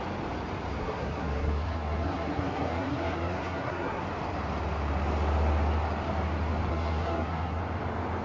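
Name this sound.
traffic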